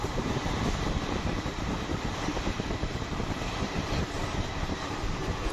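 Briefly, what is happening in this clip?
Passenger express train running at speed, heard at an open coach door: a loud, steady rumble of the coach wheels on the rails.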